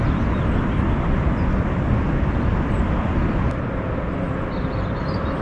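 Wind buffeting the microphone outdoors: a steady low rumble that eases slightly about three and a half seconds in.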